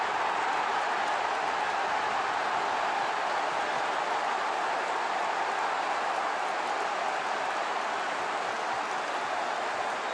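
Football stadium crowd cheering a home goal: a loud, steady wall of cheering that slowly eases off.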